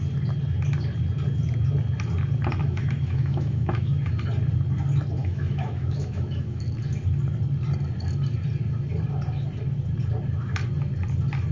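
A cat eating wet tuna-in-jelly cat food from a plastic bowl, with small wet smacking and licking clicks scattered throughout. A steady low hum runs under it.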